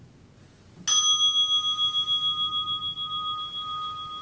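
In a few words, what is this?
bell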